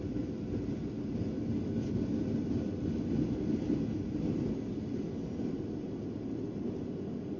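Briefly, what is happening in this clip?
Boeing 737 turbofan engine and airflow heard inside the cabin beside the wing.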